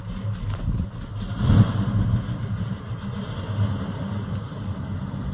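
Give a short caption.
1970 Chevrolet Chevelle SS V8 engine idling with a few short blips of the throttle.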